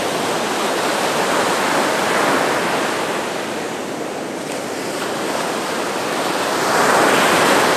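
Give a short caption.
Gulf of Mexico surf.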